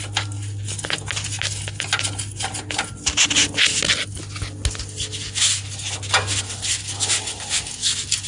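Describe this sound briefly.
Hand-tool work on a transmission-mount bolt: scattered metallic clicks and clinks of a wrench and a 14 mm bolt being worked and handled.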